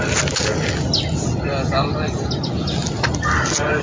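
Steady low rushing of turbulent, churning water, with faint voices in the background and one sharp click about half a second in.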